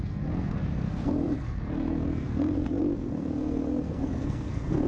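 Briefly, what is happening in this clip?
Dirt bike engine running hard under throttle, heard from on board the bike as it laps a motocross track.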